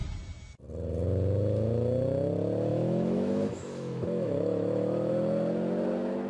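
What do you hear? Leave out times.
Car engine revving up under acceleration, its pitch climbing steadily.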